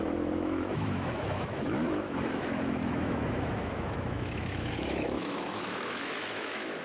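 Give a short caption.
Dirt bike engine heard close from the rider, revving up and falling off again and again as it is ridden around a motocross track.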